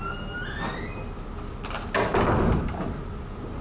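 A squeak rising in pitch for about a second, then about two seconds in a sudden loud thump with a rustling tail lasting under a second.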